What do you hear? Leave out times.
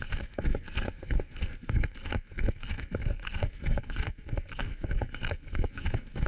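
A runner's rapid footfalls and the camera jolting in his swinging hand as he sprints on grass.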